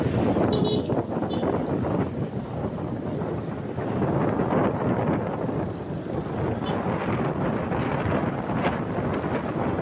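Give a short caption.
Wind rushing over the microphone of a moving motorcycle, rising and falling, with the motorcycle's engine and road noise beneath.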